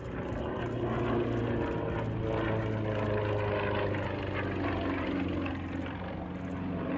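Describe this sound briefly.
Yak-50 aerobatic plane's nine-cylinder radial engine and two-blade propeller running hard through aerobatic manoeuvres.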